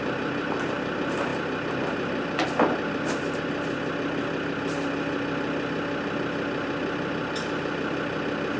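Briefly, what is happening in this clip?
Land Rover Discovery TD5's five-cylinder turbodiesel engine idling steadily.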